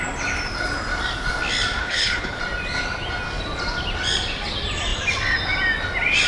local and exotic birds vocalisations, just behind the zoological gardens fence
14 May 2011, 11:45